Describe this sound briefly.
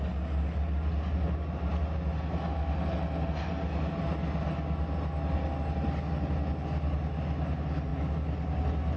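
EMD GP35 and GP7 diesel locomotives hauling a passenger train.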